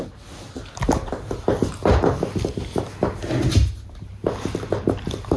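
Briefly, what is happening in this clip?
A puppy and a black panther moving about close together: irregular scuffles, knocks and small animal noises.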